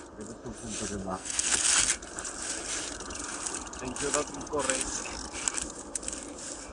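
Scraping and rustling noise, irregular and crackly, louder for a moment about two seconds in, with faint voices at times.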